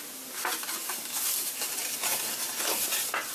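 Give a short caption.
Printed paper pieces rustling and tapping as they are taken out of a small paper envelope and laid down, with irregular soft clicks and crinkles.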